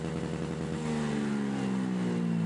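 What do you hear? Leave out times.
Honda ADV 160 scooter's single-cylinder engine revved in place through its hollowed-out stock-style muffler, the revs rising and falling several times and held up for stretches.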